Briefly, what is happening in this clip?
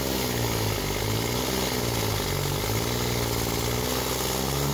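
SP7015 stump grinder's engine running hard, its pitch sagging and recovering again and again as the cutter wheel bites into the stump under load. A steady noisy hiss of grinding runs under it.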